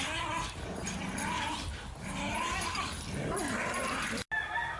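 Dogs play-fighting and tugging a toy, giving short yips, barks and whimpers over a scuffling background. The sound breaks off abruptly about four and a half seconds in.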